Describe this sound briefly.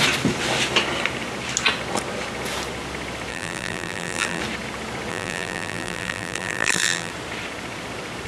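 Mostly quiet glove-and-part handling with a few isolated clicks.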